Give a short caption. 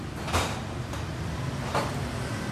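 Steady low hum of an idling vehicle engine.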